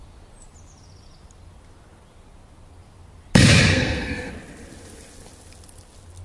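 A Korsar-8 firecracker exploding about three seconds in: one sharp bang whose echo dies away over about a second.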